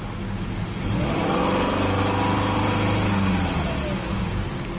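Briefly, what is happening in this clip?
Subaru Legacy 2.5i's FB25 2.5-litre flat-four (boxer) engine being started, heard from inside the cabin.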